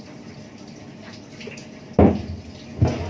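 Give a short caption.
Knocks and scrapes from a plastic bucket being handled while fermenting rice is packed into it.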